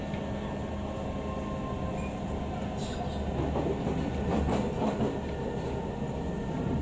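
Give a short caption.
SMRT C151 train running, heard from inside the carriage: a steady rumble of wheels and running gear, with the GTO-inverter traction motor whine slowly falling in pitch as the train slows toward the station.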